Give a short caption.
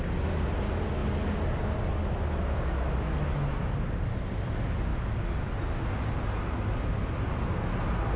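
Steady city street traffic: cars, vans and buses running in the lanes alongside, a continuous low rumble, heard from a bicycle moving along the bike lane.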